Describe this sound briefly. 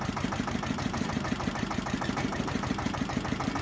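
Robson JR16 horizontal diesel stationary engine running steadily, its exhaust beats coming at an even rhythm.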